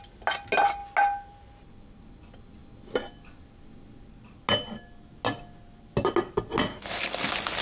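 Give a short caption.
Kitchen work sounds: a few bursts of running water, and between them a run of clinks and knocks of a wooden spatula and utensils against a metal rice-cooker pot, some ringing briefly.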